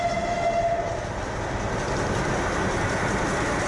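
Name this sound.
steam locomotive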